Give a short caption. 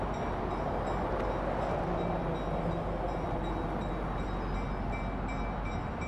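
Skunk Train running, a steady rumble with no horn.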